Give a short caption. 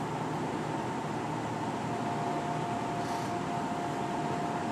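Kintetsu 1420 series electric train with Mitsubishi GTO-VVVF inverter running, heard on board.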